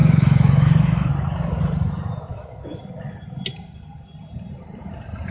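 Maruti 800's small three-cylinder petrol engine running under the open bonnet. It is revved at the start, then settles back down to a lower idle by about two seconds in, with a single sharp click partway through.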